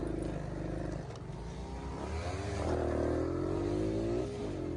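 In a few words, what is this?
ATV engine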